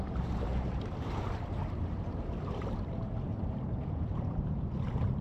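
Wind buffeting the microphone and water lapping around a kayak, a steady rushing noise with no distinct events.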